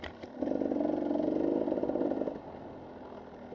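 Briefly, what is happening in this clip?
Husqvarna TE 300 two-stroke enduro motorcycle running under the rider.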